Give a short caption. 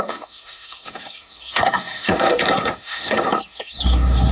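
Chickens clucking now and then among scattered light knocks and clicks.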